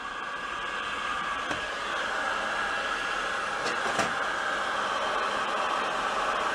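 Electric heat gun running, a steady blowing hiss from its fan, played on a bent lawn mower wheel rim to heat it for straightening. A couple of faint ticks about four seconds in.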